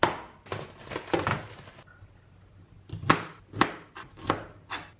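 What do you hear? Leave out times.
Kitchen cooking sounds in quick succession: white ceramic bowls clinking and ringing, and utensils and pans knocking.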